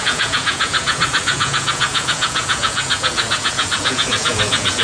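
Toy electric trains running on their track: a fast, even ticking of about eight clicks a second over a low motor rumble.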